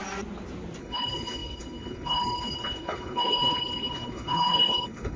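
Hospital bedside medical equipment beeping: four steady high beeps about a second apart, the last two loudest, over a faint murmur of the room.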